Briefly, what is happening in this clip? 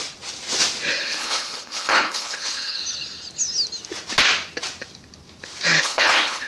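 Bubble wrap popping under a toddler's bare feet in irregular sharp snaps, some in quick clusters, with bursts of laughter between them.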